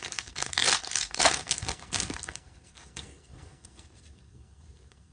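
Foil Yu-Gi-Oh! booster pack being torn open and crinkled, a dense run of crackling for about three seconds, then only faint soft handling sounds as the cards come out.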